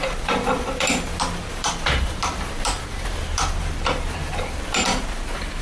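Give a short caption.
Irregular metallic clicks and taps from a hand-built steel rod and spring-scale rig being worked by hand with a metal tool, some in quick clusters, over a low steady hum.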